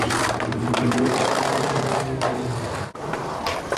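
Skateboard wheels rolling over a brick bank, a loud, steady rough rumble. After a break about three seconds in come a few sharp clacks as the board strikes a metal handrail.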